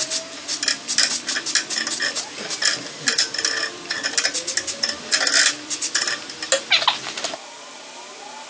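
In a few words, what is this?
clicking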